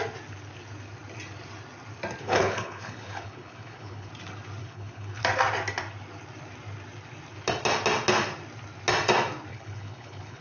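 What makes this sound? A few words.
spoon stirring pot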